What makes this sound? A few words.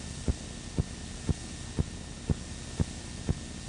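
hum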